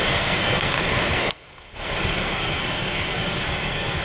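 Steady hiss of background noise. About one and a half seconds in there is a click and a brief moment of near silence, and then the hiss resumes.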